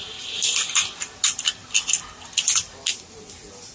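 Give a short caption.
Plastic Lego bricks clicking against each other as they are handled: a dozen or so sharp, irregular clicks.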